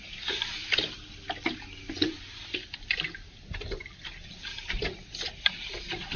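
Choppy lake water slapping and lapping irregularly against a boat's hull, with a low wind rumble on the microphone.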